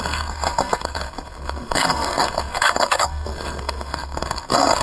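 Camera handling noise as the camera is moved about and set down: scraping and crackling, loudest in short clusters about one and a half, two and a half and four and a half seconds in, over a steady low hum.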